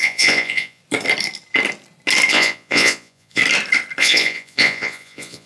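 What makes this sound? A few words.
cocktail shaker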